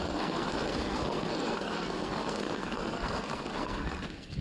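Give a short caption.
Mountain bike tyres crunching over dry fallen leaves and gravel on a trail, with the small rattles and clicks of the bike riding over rough ground.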